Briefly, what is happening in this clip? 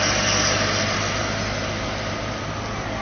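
A motor vehicle passing on a road.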